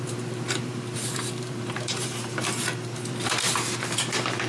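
Raw bacon strips being lifted and woven by hand on a sheet of aluminium foil, with light crinkling and clicking of foil and paper wrapping and a few sharper crackles about three and a half seconds in. A steady low hum runs underneath.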